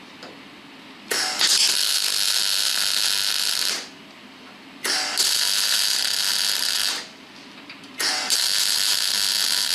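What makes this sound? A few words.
MIG welder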